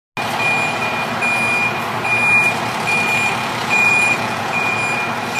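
A fire engine's reversing alarm beeping steadily, a little more than once a second, over the sound of its running engine; it starts abruptly about half a second in.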